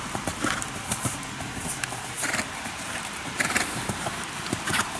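Hoofbeats of a ridden horse cantering on a sand arena, a run of soft repeated thuds.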